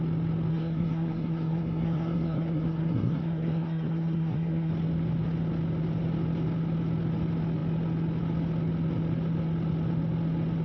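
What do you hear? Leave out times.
Steady machinery drone with a strong low hum that never changes, typical of a merchant ship's engines and machinery heard inside the hull.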